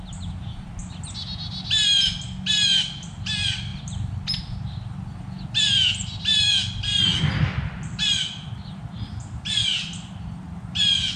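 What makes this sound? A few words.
bird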